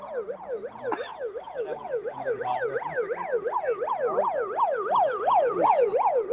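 Police vehicle siren in a fast up-and-down yelp, about three sweeps a second. It grows louder as the vehicle approaches, then fades near the end as it passes.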